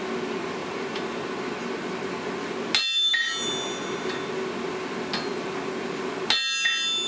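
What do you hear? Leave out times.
Hammer blows on glowing hot iron on an anvil while forging, a sledgehammer and hand hammer working the piece. Four strikes ring out sharply over a steady hum.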